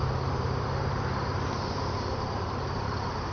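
Steady, unbroken buzzing hum of a mass of honey bees on and around a frame lifted from an open hive.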